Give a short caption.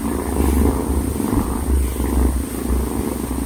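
A kitten purring faintly and steadily while being stroked.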